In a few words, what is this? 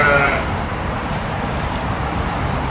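animal call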